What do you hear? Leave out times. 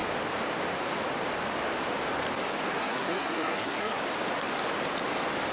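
Fast-flowing floodwater of the Jizera river in flood, rushing and churning through a flooded street: a loud, steady rush of water.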